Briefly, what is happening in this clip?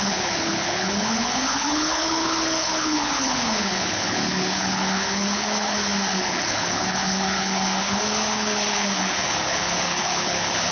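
Air-powered orbital sander with a 150-grit disc sanding a plastic bumper, its whine rising and falling in pitch as it is pressed on and eased off, over a steady air hiss.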